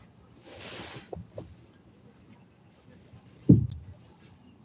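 Inside a car: a short hiss about a second in, then one loud, dull thump a little over halfway through.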